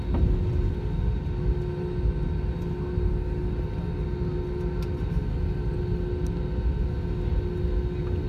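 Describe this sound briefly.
Airbus A320 taxiing, heard from inside the cabin over the wing: the engines at taxi power give a steady low rumble with a steady hum running through it, and a few faint clicks.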